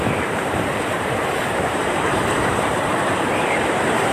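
Floodwater rushing across a submerged road as a steady, even rush of noise.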